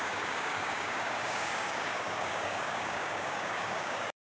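Muddy floodwater rushing through a creek in spate, a steady loud rushing that cuts off suddenly about four seconds in.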